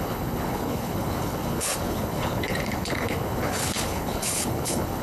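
Aerosol spray-paint can hissing in four short bursts: one about two seconds in and three close together near the end, with faint clicks between them.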